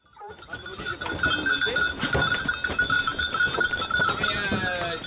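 A pack of Grand Bleu de Gascogne hounds crowded behind a mesh gate, whining and yelping with short rising cries, among scattered knocks and scuffles. A steady high ringing tone runs underneath. The sound fades in after a brief silence at the start.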